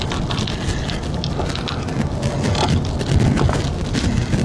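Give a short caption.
Scattered light crunches, clicks and rustles from a cyclist pulling over and getting off the bicycle.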